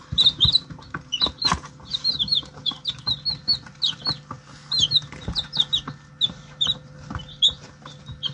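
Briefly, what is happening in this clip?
Young chicks peeping: many short, high chirps, one after another, with scattered sharp taps of beaks pecking the floor. A faint steady low hum runs underneath.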